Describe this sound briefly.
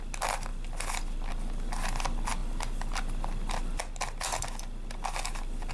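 Face-turning octahedron twisty puzzle being turned by hand through a repeated move sequence.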